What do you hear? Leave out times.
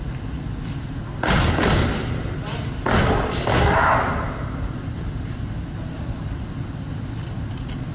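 Kendo bout in a large gym: sharp thumps of stamping feet on the wooden floor and bamboo shinai strikes, with the fighters' kiai shouts echoing in the hall.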